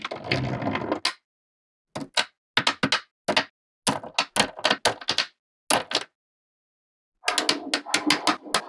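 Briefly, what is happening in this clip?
Small neodymium magnetic balls clicking and snapping together as rows of balls are pushed into flat sheets: sharp, irregular clicks.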